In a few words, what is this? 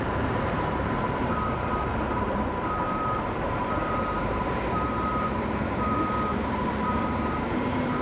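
reversing alarm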